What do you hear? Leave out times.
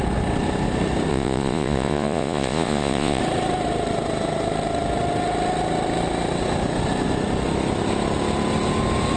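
SodiKart GT4 rental kart's 270cc single-cylinder four-stroke engine running at speed, heard onboard.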